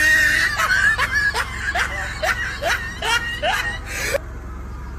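A person laughing in a run of short rising bursts, over the steady low rumble of the car they are filming from.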